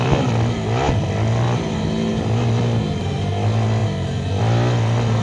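Pit bike engine running, its revs rising and falling over and over.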